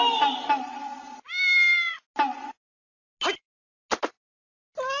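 Domestic cats meowing, a mother cat with nursing kittens: a rapidly pulsing call for the first second and a half, then a long drawn-out meow, a short meow, two brief high squeaks and another meow near the end.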